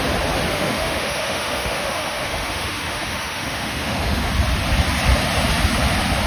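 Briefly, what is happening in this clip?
Ocean surf washing up the beach, a steady rush that swells and fades as each wave comes in. Wind buffets the microphone with a gusty low rumble.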